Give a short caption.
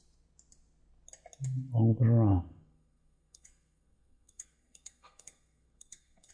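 Computer mouse clicking in quick clusters of two or three clicks, over and over.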